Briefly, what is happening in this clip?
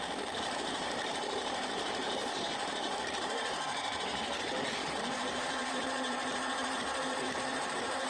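Lego Duplo toy train's motor running steadily as it travels along its plastic track, heard close up from a camera riding on the train.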